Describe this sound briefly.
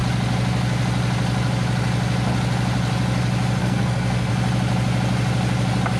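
Sawmill band saw running with a steady low drone while a coconut-wood plank is fed through the blade. A high hiss of the cut comes and goes in stretches.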